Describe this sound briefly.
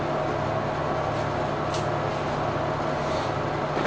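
Steady low mechanical hum of a fan, with a few brief clicks and knocks of things being handled.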